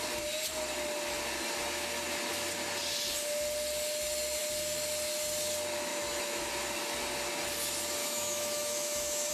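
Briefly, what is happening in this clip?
Electrolux A10N1 wet-and-dry canister vacuum cleaner running steadily: a constant motor whine over the rush of air through the hose. It has just been serviced, with its foam filters cleaned and a new dust bag fitted.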